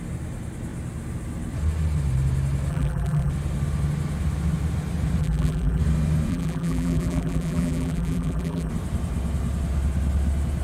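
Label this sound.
car engine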